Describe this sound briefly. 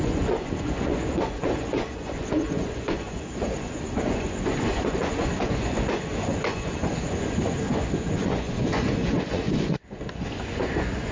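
Wheels of a moving passenger train clattering over rail joints and points, heard from aboard: a steady rumble with rapid, irregular clicks.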